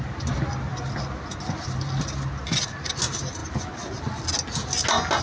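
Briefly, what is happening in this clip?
Light metallic clicks and scratching as a thin wire is worked into a clogged air port on an Opel Vectra C throttle body to clear out soot.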